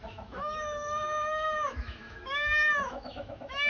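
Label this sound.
cat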